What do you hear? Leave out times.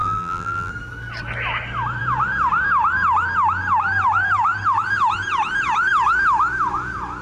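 Fire apparatus sirens sounding as the trucks pass: a wail falls and climbs again.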